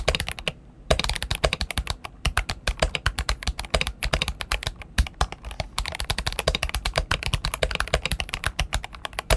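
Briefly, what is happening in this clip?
Continuous typing on a Tester68 mechanical keyboard fitted with Akko Lavender tactile switches, tuned stabilizers and Drop DCX white-on-black keycaps. It is a fast, dense run of key clacks.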